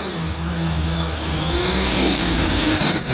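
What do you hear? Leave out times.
Mack MRU garbage truck's engine as the truck drives up and passes close by.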